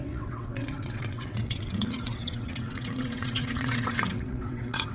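Water running from a lever tap into a drinking glass, splashing as the glass fills. It starts about a second in and stops about a second before the end.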